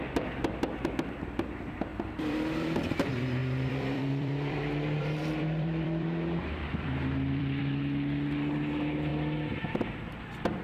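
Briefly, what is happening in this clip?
Ford Escort RS Cosworth rally car's turbocharged four-cylinder engine driven hard, revs climbing and dropping with each gear change and holding high between them.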